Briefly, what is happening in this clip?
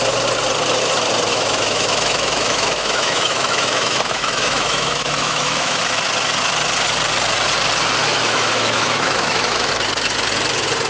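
Heavy vehicle engine running with a steady low drone under a dense, noisy rattle.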